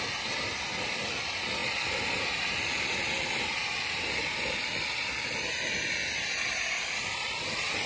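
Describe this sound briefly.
High-pressure water jet from a pressure-washer wand blasting into a roof gutter to flush it out: a steady, loud hiss of spray.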